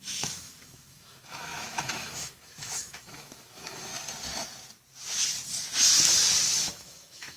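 Irregular rustling and scraping handling noise, with no steady rhythm. The loudest part is a hissing rush about five and a half to six and a half seconds in.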